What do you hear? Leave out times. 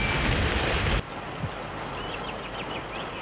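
Sheep bells clinking irregularly over a low rumble from a grazing flock.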